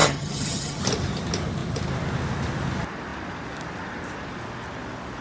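Interior ride noise of a UTDC CLRV streetcar: a steady low rumble of motors and wheels on rail, with one sharp, ringing clank just after the start. About three seconds in it cuts abruptly to quieter, steady street noise.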